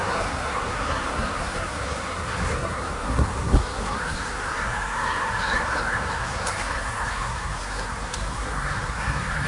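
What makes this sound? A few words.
bird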